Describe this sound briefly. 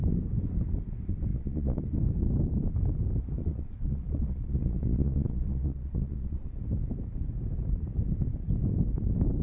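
Wind buffeting the microphone in gusts, a heavy low rumble that eases briefly a few times.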